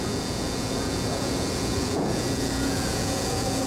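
Steady mechanical hum and rumble of machinery running in an industrial plant, with a faint steady tone in it and one brief knock about two seconds in.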